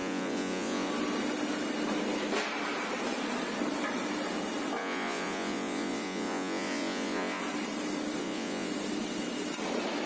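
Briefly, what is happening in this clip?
Hot ring rolling machine and forging line running.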